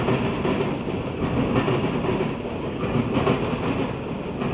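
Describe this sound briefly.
Freight train of loaded ethanol tank cars rolling past, its steel wheels clacking over the rail joints in a steady, evenly repeating clickety-clack.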